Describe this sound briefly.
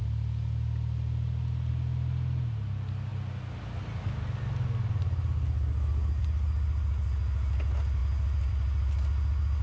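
Exhaust of a 2002 Chevrolet Blazer's 4.3-litre V6 through a new rear muffler, with a deep rumble as the truck accelerates over the camera.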